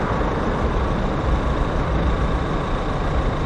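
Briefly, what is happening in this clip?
City street traffic heard from a moving car: a steady rumble of tyres and engines.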